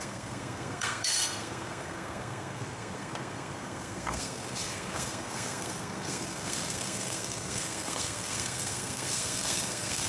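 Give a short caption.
Chopped garlic and chilli flakes sizzling in olive oil in a nonstick frying pan.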